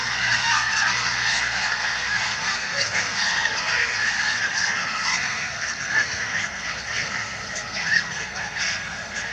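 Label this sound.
goose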